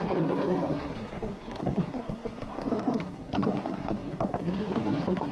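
Heavy rain pouring in a storm, a dense rushing hiss with many sharper splashes scattered through it.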